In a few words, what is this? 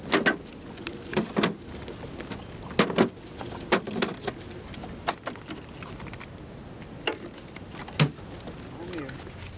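firewood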